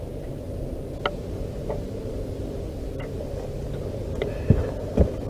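Scattered light clicks and knocks from handling gear on a fishing boat while a small bass is reeled in and landed, with two louder low thumps near the end, over a steady low background rumble.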